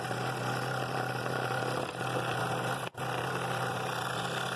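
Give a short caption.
Scroll saw running steadily with a number 9 blade, cutting slowly through walnut on a 30-degree bevel: an even motor hum with the buzz of the blade in the wood.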